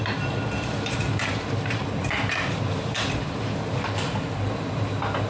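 Wooden spatula knocking and scraping against a steel kadhai as green beans and potato pieces are stirred, a few separate clacks. Just before the end the steel lid clatters back onto the pan, the loudest sound.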